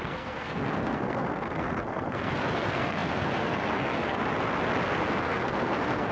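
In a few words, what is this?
wind noise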